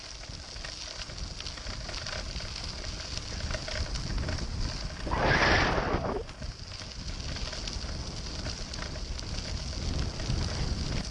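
Wind buffeting the microphone of a camera on a moving bicycle, mixed with low rumble and crackle from tyres rolling over the path. About halfway through there is a louder rush of noise lasting about a second.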